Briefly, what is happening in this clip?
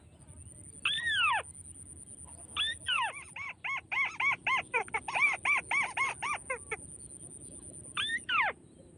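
White-browed crake calls used as a lure.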